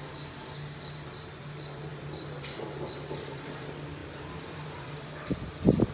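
Film soundtrack playing from a TV. First a steady low buzz of insect wings fluttering, then, from just before five and a half seconds in, loud irregular deep rumbles of thunder.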